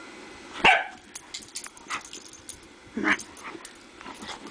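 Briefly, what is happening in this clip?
A Scottish terrier and a Rottweiler play-fighting, with short barks and growly vocalisations coming in separate bursts at irregular intervals.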